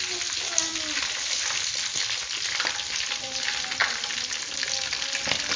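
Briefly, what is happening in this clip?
Meat pieces deep-frying in bubbling oil in an aluminium wok: a steady sizzle with scattered pops and crackles.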